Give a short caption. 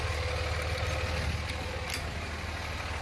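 Steady low mechanical hum, like an idling engine or motor.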